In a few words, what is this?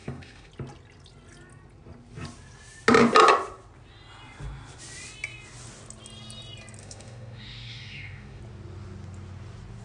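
tap water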